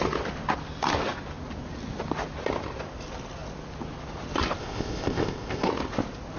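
Tennis rally on a grass court: the sharp pock of rackets striking the ball, starting with a serve and going back and forth about six times at uneven intervals. The serve is the loudest hit.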